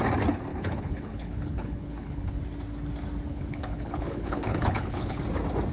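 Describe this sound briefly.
Rear-loader garbage truck running with a steady hum while trash is loaded into its hopper: repeated bangs and knocks from carts and bags.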